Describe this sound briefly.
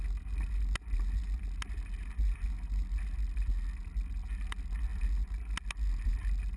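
Loud wind buffeting and road rumble on a handlebar-mounted bicycle camera's microphone as the bike rolls over wet pavement, with frequent small rattling knocks from the mount.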